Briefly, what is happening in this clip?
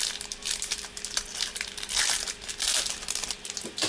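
Foil wrapper of a sports-card pack being torn open and crinkled by hand.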